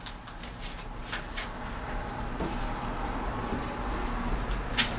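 Dry-erase marker writing on a whiteboard: a few short, scratchy strokes over a low, steady hum.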